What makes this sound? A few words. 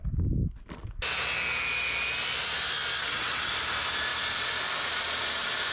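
circular saw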